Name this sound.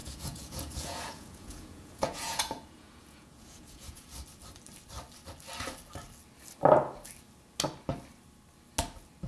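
knife chopping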